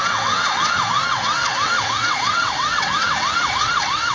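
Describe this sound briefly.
Spanish police sirens.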